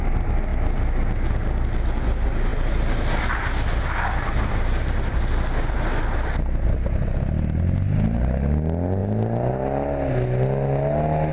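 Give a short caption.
Modified cars pulling away along a wet road, their engines revving up and easing off.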